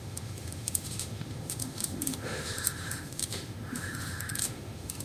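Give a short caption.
Crisp rustling and clicking as a wet cast net is handled and picked through on grass.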